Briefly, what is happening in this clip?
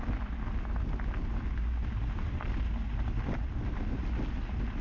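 Wind buffeting the microphone of a camera worn by a rider on a mountain bike, over a steady rumble of the tyres on a gravel track, with frequent small crunches and rattles from the stones and the bike.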